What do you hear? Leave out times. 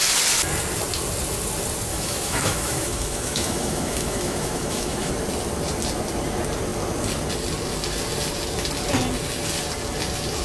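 Food sizzling on a hot teppanyaki griddle as a steady hiss.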